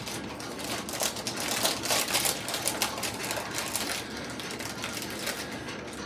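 Plastic wrapper of a seasoned-seaweed snack pack crinkling and crackling as it is worked open by hand. The crackles come thick and fast, busiest in the middle.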